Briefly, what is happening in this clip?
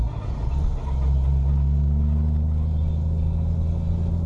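A vehicle's engine heard from inside the cab while driving.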